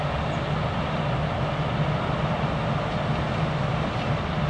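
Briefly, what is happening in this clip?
ChME3 shunting diesel locomotive moving slowly, its six-cylinder diesel engine running with a steady low drone that grows gradually louder as it approaches.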